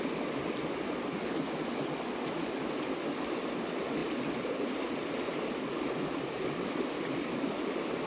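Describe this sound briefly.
A river flowing: a steady, unbroken rush of water.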